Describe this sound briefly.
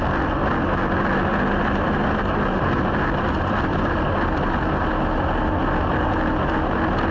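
Slingshot race car's engine running hard, recorded from the onboard camera.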